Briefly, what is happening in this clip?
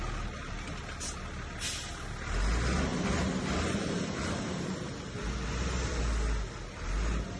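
Heavy diesel earthmoving machinery running, its engine swelling and easing in level.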